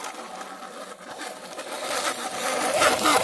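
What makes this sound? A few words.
toy car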